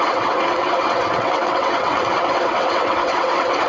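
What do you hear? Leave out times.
Small electric flat-die feed pellet mill running under load, its rollers pressing feed mash through the die. It makes a steady mechanical hum with a constant whine and does not change.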